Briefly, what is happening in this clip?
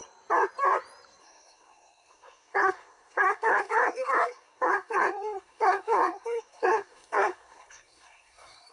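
Hunting dogs barking in rapid bursts of short, loud barks.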